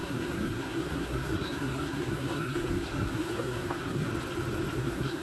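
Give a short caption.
Voron V2.4 3D printer printing at speed: a steady whir of its cooling fans, with the stepper motors humming as the toolhead moves back and forth, and faint scattered ticks.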